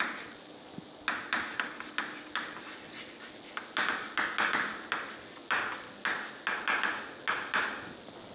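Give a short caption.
Chalk tapping and scratching on a chalkboard during handwriting: quick clusters of sharp clicks with short pauses between them.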